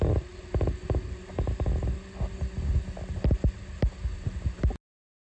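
Irregular low thumps and knocks, a few with a sharper click, over a faint steady hum, stopping dead about five seconds in.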